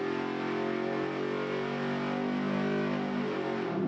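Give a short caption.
Ford 347 stroker small-block V8 making a wide-open-throttle dyno pull, its note climbing steadily from just above idle to nearly 5,000 rpm.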